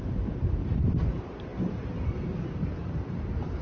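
Wind on the phone's microphone: a low, uneven rumble with a louder bump about a second in.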